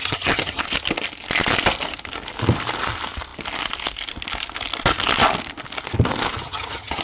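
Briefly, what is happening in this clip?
Foil wrappers of Topps trading-card packs being crinkled and crumpled by hand: an irregular, continuous run of crackles and rustles.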